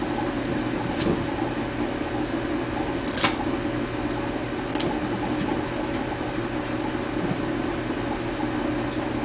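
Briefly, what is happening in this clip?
Gloved hands handling and pressing down strips of tape over an IV dressing.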